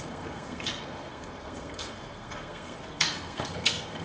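Wet eating sounds of fufu and egusi soup eaten by hand: scattered smacks and squelches from mouths chewing and fingers working the soft dough in the soup. The sharpest smacks come about a second in and twice near the end.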